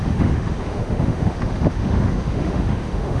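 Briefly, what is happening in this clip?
Wind buffeting the microphone while mountain bike tyres roll over a loose gravel trail, with frequent small clicks and rattles from the bike jolting over stones.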